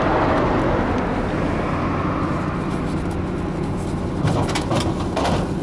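Vending machine's delivery mechanism whirring as it moves a packaged item, then a few sharp knocks about four and a half seconds in as the package is delivered into the pickup bin.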